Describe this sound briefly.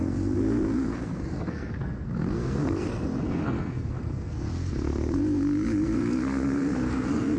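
MX1-class motocross bike engine racing, revving up and dropping back again and again as the rider opens and closes the throttle. Heard up close on the bike, over a steady rushing hiss.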